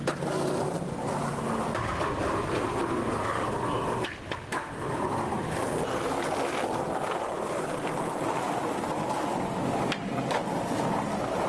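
Skateboard wheels rolling over a concrete sidewalk, with a few sharp clacks of the board hitting the ground at tricks and landings.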